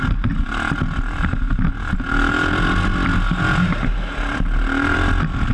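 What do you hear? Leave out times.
PGO off-road buggy's engine running under changing throttle while driving over a rough track, with the chassis jolting and rattling over bumps.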